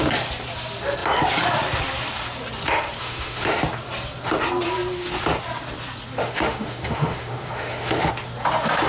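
Kitchen knife cutting a tomato on a wooden cutting board: irregular sharp taps, about one a second, as the blade goes through and strikes the board.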